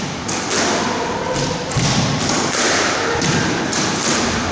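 A squash rally: the rubber ball cracking off rackets and the court walls in quick succession, about ten sharp hits spaced roughly half a second apart.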